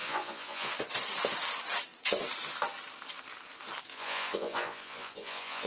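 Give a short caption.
A metal ladle clinks in a bowl of beaten egg.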